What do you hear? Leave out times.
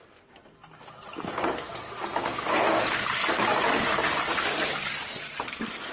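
A sharp knock on the pipework.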